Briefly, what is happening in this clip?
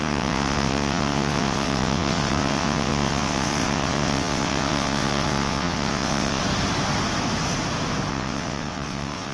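Steady, loud mechanical rumble and hiss from a converted WAGC3 electric locomotive standing at the platform.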